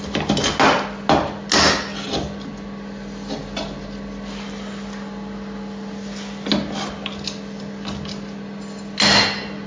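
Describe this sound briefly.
Square steel tubing knocking against a steel workbench and a metal clamp fixture as the pieces are set in place: a handful of sharp metallic clanks with a short ring.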